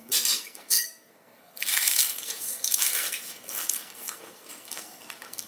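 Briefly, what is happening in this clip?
Crisp fried velpuri shells crunching as two people bite into and chew them.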